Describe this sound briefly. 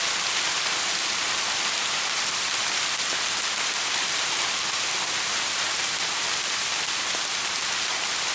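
Steady rain falling, an even hiss.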